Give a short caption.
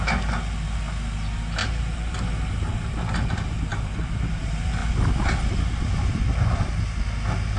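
Kobelco SK200 tracked excavator's diesel engine running at a steady speed while the machine digs and swings.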